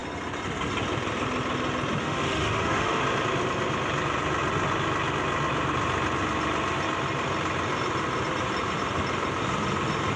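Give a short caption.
Eicher 551 tractor's diesel engine running steadily while it powers the hydraulic lift that tips a loaded trolley.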